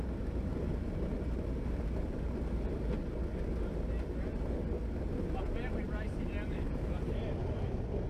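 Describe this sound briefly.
Light aircraft's engine and propeller heard from inside the cabin during the climb: a loud, steady low drone.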